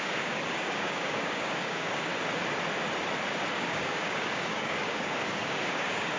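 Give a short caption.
Fast mountain river rushing over rocks.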